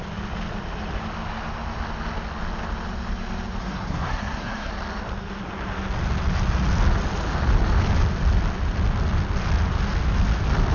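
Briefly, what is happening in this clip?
A DJI F550 hexacopter's six brushless motors (Propdrive 28-30S 900KV) spin 10x5 propellers in flight, giving a steady droning hum. This is heard through the onboard camera's microphone.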